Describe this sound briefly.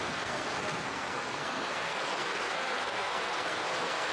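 Shallow rocky creek water running and splashing over stones.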